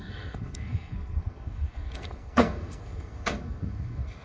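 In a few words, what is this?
car engine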